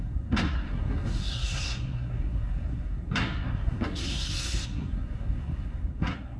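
Deadlift reps with a plate-loaded barbell: the plates knock down on the gym floor three times, about three seconds apart, the first two knocks each followed by a short hiss. A steady low hum runs underneath.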